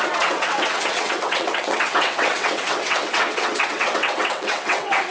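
A small group of people clapping their hands, a dense, uneven patter of claps that runs on without a break.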